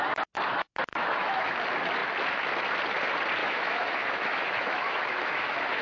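Studio audience applauding steadily, with two brief gaps where the sound cuts out completely about half a second and a second in.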